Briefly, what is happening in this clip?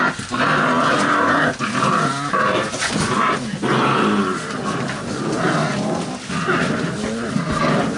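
A litter of five-week-old bandog puppies growling at play as they tussle around a person's hand, a busy stream of short overlapping calls with scarcely a pause.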